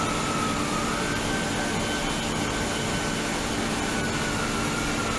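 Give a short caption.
A 72 kHz, 300 W ultrasonic tank running under water: a steady hiss and low hum, with a faint whistle-like tone that wavers slowly up and down in pitch.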